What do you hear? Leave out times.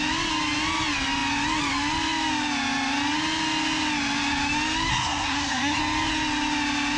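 Motors of a Cinelog 35 cinewhoop FPV drone whining in flight, several pitches rising and falling together as the throttle changes, heard through the GoPro mounted on the drone.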